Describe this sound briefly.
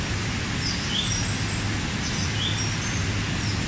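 Outdoor ambience.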